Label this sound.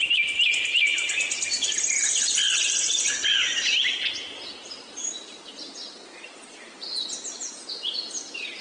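bird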